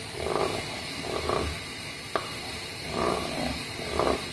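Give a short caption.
Wooden spoon stirring and scraping a thick, hot mixture of honey, butter and sweetened condensed milk in a saucepan as it cooks down toward caramel: soft, uneven swishes, with a few light clicks.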